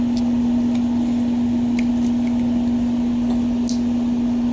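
Steady machine hum holding one low pitch, with a few faint metallic clicks from a multitool being folded and handled.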